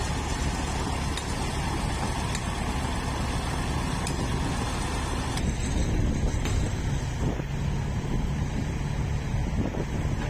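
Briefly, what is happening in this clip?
Old crawler tractor's engine running steadily as the machine drives over dirt on its steel tracks.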